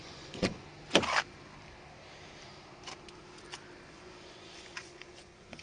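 BMW 320d front door latch opening: two sharp clicks about half a second apart, the second louder, as the handle is pulled and the door comes open. A few faint ticks follow.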